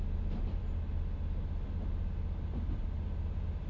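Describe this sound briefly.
Inside the cabin of a diesel railcar running steadily uphill at about 40 km/h. Its Nissan Diesel PE6HT03 six-cylinder engine drones under load on the climb, with rolling noise and occasional faint clicks from the wheels on the track.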